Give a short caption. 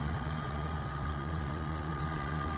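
Kubota crawler rice combine harvester's engine running steadily as the machine crawls forward, with a steady high whine over the low engine drone.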